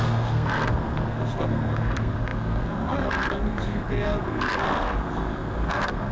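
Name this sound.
car engine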